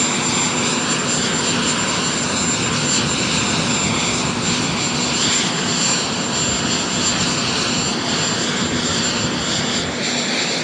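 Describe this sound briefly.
Steady jet aircraft noise: an even rush with a thin, steady high whine and a faint low hum, unchanging throughout.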